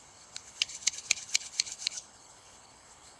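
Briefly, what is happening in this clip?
Clothing and a foam mat rustling as a person shifts into position on the ground.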